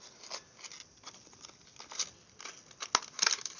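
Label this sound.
plastic packaging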